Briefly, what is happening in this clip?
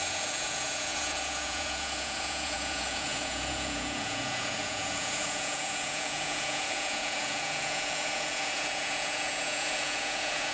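CNC router spindle running steadily as its bit engraves glass: a constant high whine and grinding hiss, with a lower hum that swells and fades a few times.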